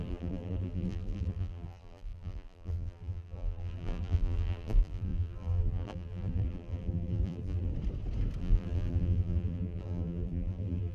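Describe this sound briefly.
Wind buffeting a helmet-mounted camera's microphone over the rumble of mountain bike tyres on loose dirt, with frequent rattles and knocks from the bike on a rough, rutted descent.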